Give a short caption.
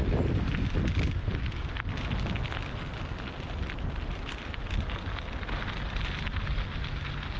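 Bicycle tyres crunching over a gravel and dirt trail, with wind noise on the microphone.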